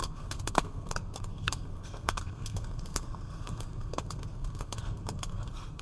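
Wood fire crackling: irregular sharp pops and snaps over a low rumble, fading away near the end.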